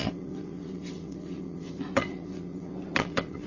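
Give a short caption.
Cheese being grated on a flat hand grater over a glass pie dish.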